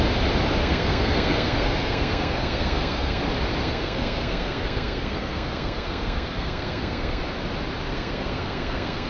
On the coast, Sound of the waves, tide, Traffic sound
Pingtung County, Taiwan, 23 April 2018